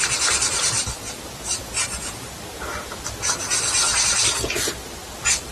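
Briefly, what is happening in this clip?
Alcohol marker nib rubbing across paper in runs of short, faint shading strokes.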